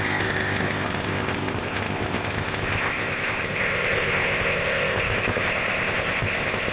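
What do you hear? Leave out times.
Racing kart engine heard onboard at speed. Its pitch climbs several times as the kart accelerates along the straights and drops back as the driver lifts for the corners, over a steady rushing, crackling noise.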